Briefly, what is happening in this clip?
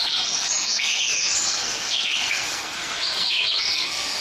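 Songbirds singing.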